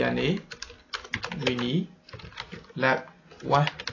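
Typing on a computer keyboard: short, quick runs of keystrokes as a command is keyed in.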